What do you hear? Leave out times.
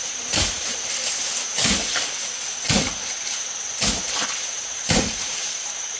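Steady chopping.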